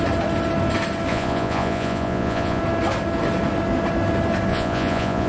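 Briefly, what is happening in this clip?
Steady mechanical hum with a constant whine over a loud, even din, with scattered light clicks.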